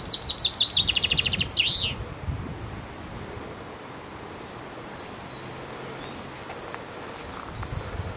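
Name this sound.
bird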